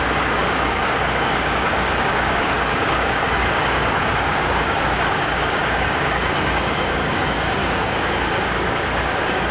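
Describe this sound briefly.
Heavy diesel trucks moving slowly past in a line, a steady engine rumble with a rapid low throb.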